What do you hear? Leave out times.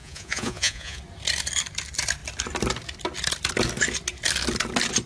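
A utility knife blade shaving and cutting into a dry, crumbly bar of soap.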